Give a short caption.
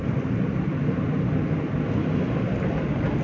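Heavy machinery at work: XCMG excavator engines running with an excavator-mounted vibratory hammer driving steel sheet piles, a steady mechanical rumble.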